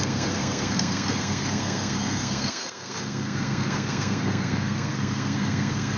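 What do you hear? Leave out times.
Large Meccano model crawler tractor running under its own power: a steady mechanical whir and hum from its electric drive, gearing and tracks.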